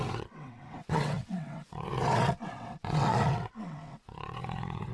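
Tiger roars in a quick series of about six short calls, each roughly half a second and falling in pitch, spliced together with abrupt cuts between them; the two loudest come a little past the middle.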